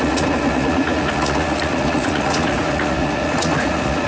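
Steady mechanical hum of workshop machinery, with scattered light clicks and taps as a small steel part is worked loose by hand from the lathe chuck.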